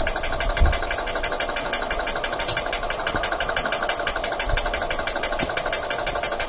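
DH48S-S 24 V twin timer relay cycling at its fastest setting, its contacts clicking rapidly and evenly, about eight clicks a second.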